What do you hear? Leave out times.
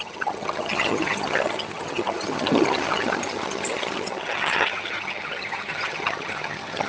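Swift river current running and trickling around a kayak's hull and a fallen log, with many small splashes and drips.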